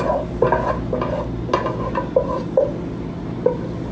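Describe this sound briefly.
A spoon scraping sautéed onion and garlic out of a skillet into a slow cooker crock: a dozen or so short, irregular scrapes and taps against the pan, each with a slight metallic ring.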